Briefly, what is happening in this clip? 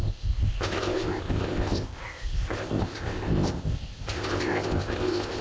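Octane One Void dirt jump bike ridden over a dirt jump line: tyres rolling on packed dirt with heavy wind rumble on the action camera's microphone, and a steady hum that comes and goes, dropping out briefly a few times.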